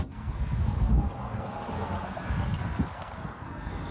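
A plywood storage-cabinet flap shuts with one sharp wooden knock just after the start. It is followed by rumbling handling noise and a few dull thumps as the phone is carried toward the back of the van.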